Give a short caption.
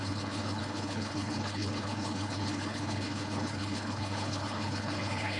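Boxford metalworking lathe spinning up to speed and running with a steady hum while an insert end mill, used as a boring bar on power feed, bores out a hole in the workpiece.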